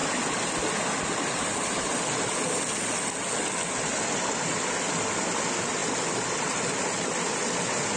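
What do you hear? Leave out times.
Shallow rocky stream flowing over and around boulders in small riffles: a steady rush of running water.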